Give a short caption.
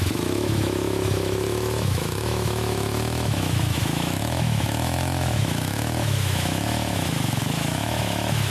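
Dirt bike engine revving up and down over and over as the bike is pushed through a river crossing, with rushing, splashing water underneath.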